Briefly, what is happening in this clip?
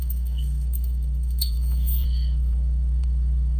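Computer keyboard typing.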